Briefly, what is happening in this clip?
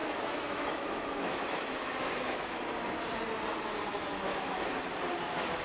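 R46 subway train entering an underground station, its traction motors whining and falling steadily in pitch as it slows, over continuous wheel-on-rail noise.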